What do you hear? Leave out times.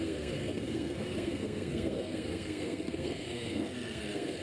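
A pack of vintage twinshock motocross motorcycles idling and revving together. Throttles are blipped again and again, so rising and falling revs overlap all the time.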